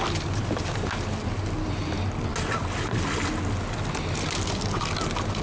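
Crabs being handled out of a ring net on wooden pier boards: about half a dozen sharp clicks and taps of shell and net against the deck, over a steady low hum.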